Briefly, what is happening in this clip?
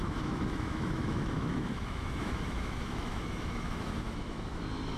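KTM 890 Duke R's parallel-twin engine held under heavy throttle at high speed, its note climbing slowly for long stretches under loud wind rush.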